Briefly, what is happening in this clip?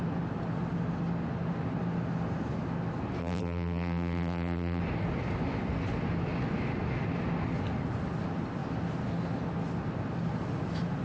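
Interior running noise of an N700 series Shinkansen motor car: a steady rumble of wheels on rail and air rushing past, with a low hum.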